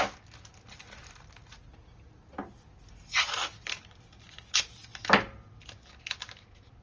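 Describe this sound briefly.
Diamond-painting canvas and its plastic cover sheet rustling and crinkling as they are handled and laid flat.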